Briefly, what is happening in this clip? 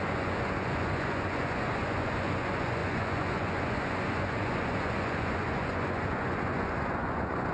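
Airflow rushing over the microphone of a camera on an RC model plane in flight, a loud, even noise together with the plane's propeller and motor.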